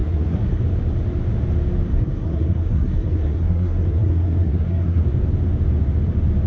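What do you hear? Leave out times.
Scania S520 truck's V8 diesel engine running under load while driving, with road noise, heard as a steady low drone with a faint higher hum.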